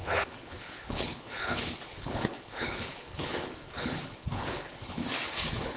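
Footsteps of a person walking on a hard floor, about two steps a second, starting about half a second in. A low steady lift hum dies away in the first half-second.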